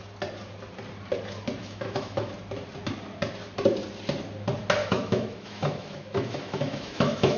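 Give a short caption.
Uncooked rice being washed by hand in a plastic container of water: grains and water swishing.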